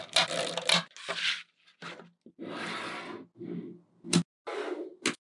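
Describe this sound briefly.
Small magnetic balls clicking sharply as they snap onto one another, with short rattling stretches as loose balls are handled and rolled together.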